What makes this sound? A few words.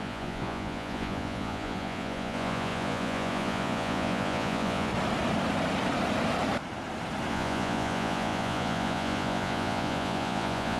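flowing water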